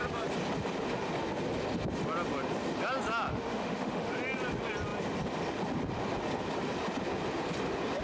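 Express passenger train running at speed, heard from inside the coach: a steady loud rumble of wheels on the rails. A few short high-pitched chirping sounds rise and fall over it around the middle.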